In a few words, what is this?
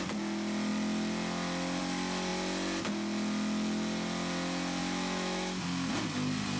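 motorcycle engine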